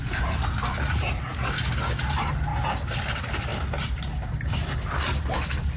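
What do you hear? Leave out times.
A dog panting and whining faintly over a low steady hum.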